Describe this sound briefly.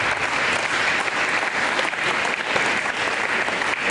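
A large audience of students applauding steadily, greeting a speaker who has just been introduced.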